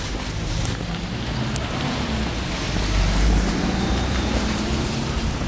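Street traffic on a snowy, slushy road: a steady hiss over a low rumble that swells about two and a half seconds in as a vehicle passes.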